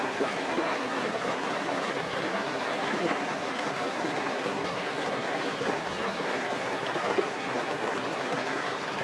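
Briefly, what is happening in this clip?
Small mountain creek running over rocks: a steady rush of water.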